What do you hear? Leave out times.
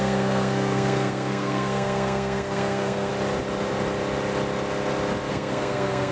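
Wakeboard tow boat's engine running under way at towing speed, a steady drone.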